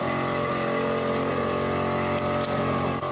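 A vehicle engine running steadily at idle, an even, unchanging hum.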